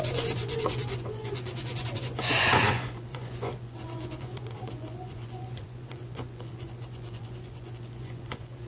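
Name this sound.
marker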